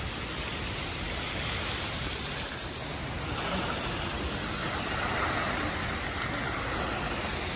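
Indoor fountain's water jet splashing down into its basin: a steady rushing hiss that grows a little louder about three seconds in.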